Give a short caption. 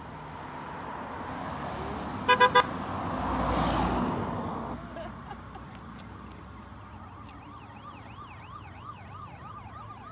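A car and police motorcycles passing by one after another, each swelling and fading.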